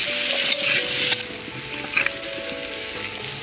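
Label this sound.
frying food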